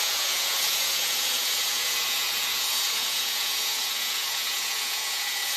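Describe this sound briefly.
Angle grinder grinding a piece of steel plate, taking the corners off. It comes on suddenly and runs steadily under load.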